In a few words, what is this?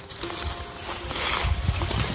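reeds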